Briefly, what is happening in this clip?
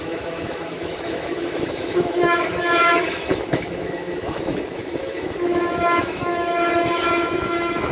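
Express train running at speed, its wheels clattering steadily over the rails. A locomotive horn sounds several times over it.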